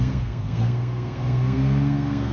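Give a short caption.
1965 Chevrolet Corvair's air-cooled flat-six engine running, its revs shifting up and down.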